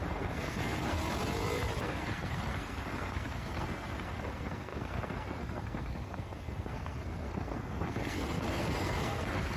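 Heavy wind noise on the microphone during a motorcycle ride, with vehicle noise underneath.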